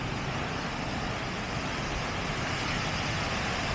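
Steady wash of ocean surf breaking on the beach, with wind buffeting the microphone, swelling slightly near the end.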